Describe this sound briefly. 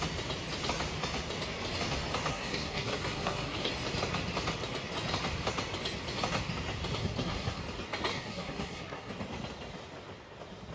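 A JR Freight container train's wagons rolling past, the wheels clicking over the rail joints. The sound is steady.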